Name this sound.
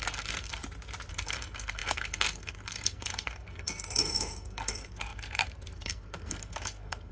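candy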